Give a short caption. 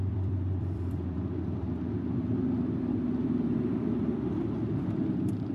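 Inside the cabin of a 1983 Volkswagen Rabbit GTI on the move: engine and road noise with a steady low drone.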